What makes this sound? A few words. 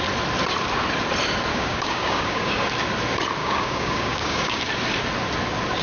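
tennis ball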